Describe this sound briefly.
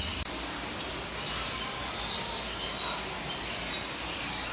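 Steady outdoor ambience with an even background hiss and scattered short, high chirps, typical of small birds calling.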